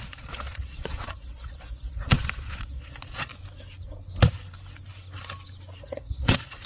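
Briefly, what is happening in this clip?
A hoe with a bamboo handle chopping into dry soil around clumps of plants.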